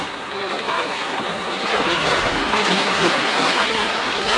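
Flowing stream water rushing steadily, growing a little louder about two seconds in.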